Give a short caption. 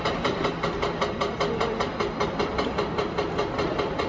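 Train running on the station tracks.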